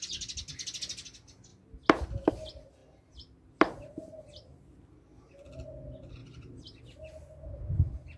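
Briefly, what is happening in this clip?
Bird chirps and short repeated calls.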